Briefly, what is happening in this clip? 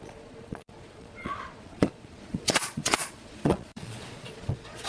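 Workshop handwork on wood.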